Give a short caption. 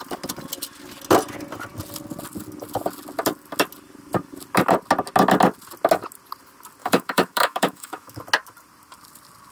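Staple gun firing sharp clacks in quick runs, several times over, as weather shield paper is stapled around a window opening, with the paper rustling in between.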